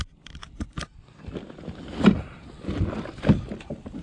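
Handling noises as a bass is landed in a plastic fishing kayak: a quick run of sharp clicks in the first second, then scattered knocks and two heavier dull thumps about a second apart.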